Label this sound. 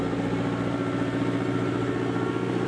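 tractor engine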